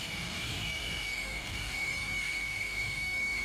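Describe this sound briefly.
Jet engines of a jet-powered semi truck running at idle with a steady high-pitched whine.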